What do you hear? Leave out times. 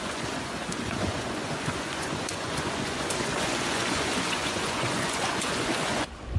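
Debris-laden front of a flash flood: a mass of branches and sticks pushed down a dry wash, crackling with many sharp clicks over a steady hiss as the wood grinds and snaps.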